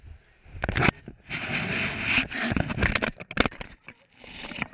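Knocks, clicks and rubbing against a chest-mounted GoPro's housing, with fabric brushing over it in two longer rushing bursts in the middle.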